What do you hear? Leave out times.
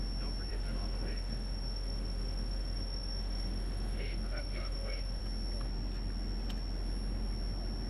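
Steady, loud rumble of a HMMWV running, with a constant high-pitched whine over it and brief snatches of voices.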